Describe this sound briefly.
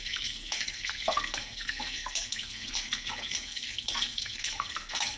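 Tap water running steadily over a small Thuringian yellow-green hone while a straight razor makes its final finishing passes on it, some edge-trailing like stropping, with repeated short sharp clicks as the blade moves and turns on the wet stone.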